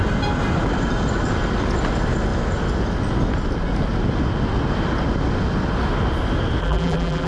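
Motorcycle riding on the road: steady engine and road noise, with wind rumbling on the microphone.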